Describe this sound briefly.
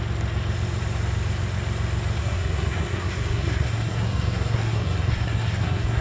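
Diesel engines of BNSF freight locomotives heading an oil train, running steadily with a deep hum that grows louder as the train approaches.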